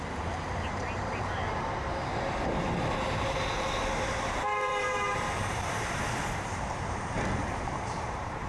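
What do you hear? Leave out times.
City street traffic noise heard from a moving bicycle.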